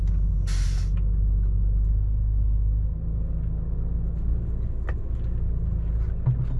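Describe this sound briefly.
MAN TGX 18.460 truck's diesel engine running, a steady low rumble heard from inside the cab.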